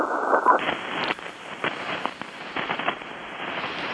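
Icom IC-7200 transceiver's speaker hissing with band noise and static crackles. About half a second in there is a short beep as the mode switches from CW to lower sideband, and the hiss widens and brightens as the wider sideband filter opens.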